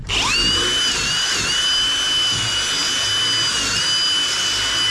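Cordless drill spinning up to a steady high whine while drilling aluminum, the pitch dipping briefly a few times as the bit bites, then winding down at the very end.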